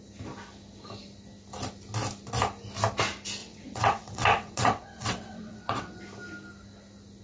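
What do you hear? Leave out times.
Kitchen knife slicing shallots on a wooden cutting board: quick runs of sharp taps on the board, in several bursts with short pauses between them.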